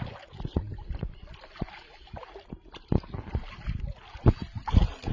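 Water splashing and sloshing irregularly in a shallow pond, with sharp splashes, the loudest about four and a half and five seconds in.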